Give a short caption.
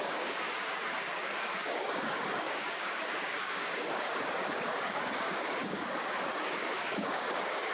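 Steady rush of a fast, partly iced-over Himalayan mountain stream running over rocks.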